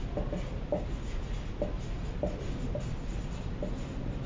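Marker pen writing on a whiteboard: faint, short squeaks and scratches, one after another, as a word is written out stroke by stroke.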